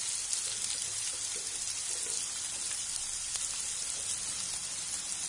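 Diced onions and carrots sizzling in hot ghee in a kadhai: a steady hiss with small crackles.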